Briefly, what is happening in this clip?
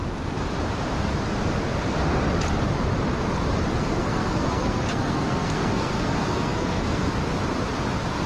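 Ocean surf breaking on rocky shore in a steady, continuous wash, with wind buffeting the microphone.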